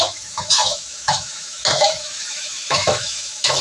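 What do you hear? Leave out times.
Metal spatula stirring beef rendang in a wok, scraping and knocking against the pan in irregular strokes. Under the strokes is a steady sizzle of the coconut-milk gravy simmering down.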